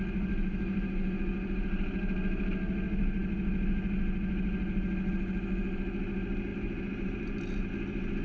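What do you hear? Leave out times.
Turbocharged 2332 cc air-cooled VW flat-four running steadily at low revs as the car rolls along slowly.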